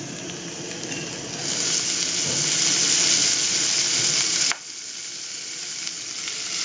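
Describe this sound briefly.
Food frying and sizzling in a metal pot on a gas burner, with a spoon stirring.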